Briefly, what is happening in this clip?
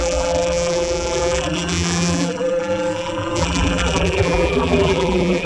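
Onboard sound of a 2018 Yamaha YZF-R1's 998 cc inline-four engine lapping a circuit. The pitch climbs hard under acceleration and falls away on braking, several times over, with a few abrupt steps in pitch at gear changes.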